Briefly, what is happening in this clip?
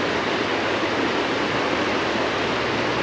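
Steady rushing of a flowing creek, an even hiss of moving water.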